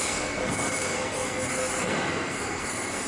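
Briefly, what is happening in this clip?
MTR Metro-Cammell Mid-Life Refurbished electric train pulling away from the platform: the low hum of its nose-suspended traction motors and wheel noise, with two steady tones that drop out in turn. The sound fades slowly as the train draws away.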